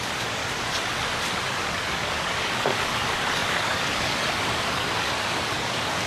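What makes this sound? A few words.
stream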